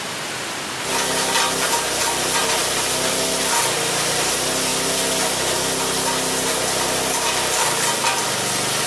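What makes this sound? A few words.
grain mill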